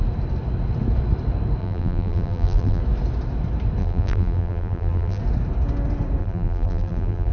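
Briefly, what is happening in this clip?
Steady low rumble of a car's road and engine noise, heard from inside the moving car's cabin.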